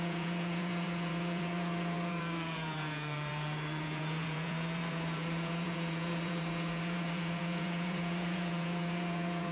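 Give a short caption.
Grizzly 12½-inch portable planer running with a steady whine.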